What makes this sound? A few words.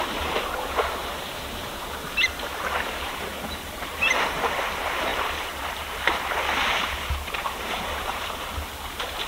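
elephants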